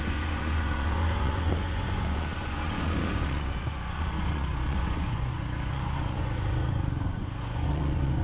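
Motorcycle engine running on the move, with a steady low engine note that shifts partway through and climbs higher near the end as the bike speeds up.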